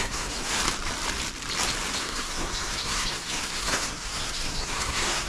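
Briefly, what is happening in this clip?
Thin plastic bag being handled, crinkling and rustling without a break, with irregular crackles.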